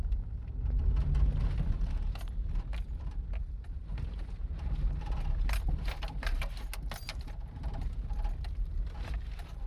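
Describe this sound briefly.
Chevrolet truck driving slowly over a muddy, puddled dirt trail, heard from inside the cab as a steady low rumble of engine and tyres.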